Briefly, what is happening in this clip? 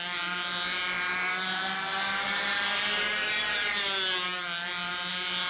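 The two small engines of a twin-engine, four-wing control-line model plane run at full speed as it circles the pilot.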